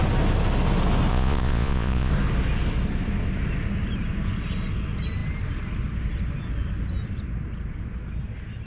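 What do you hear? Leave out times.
Single-engine piston light aircraft landing.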